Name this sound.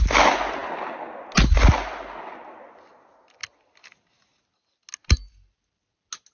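shotgun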